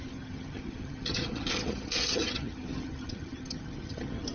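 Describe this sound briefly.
LEGO bricks and plates clicking and clattering as they are handled and pressed together by hand: irregular sharp clicks, with a few louder bursts.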